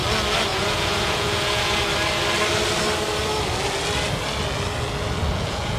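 Drone propellers whining steadily, the pitch wavering as it manoeuvres. A set of higher tones rises over the last two seconds or so.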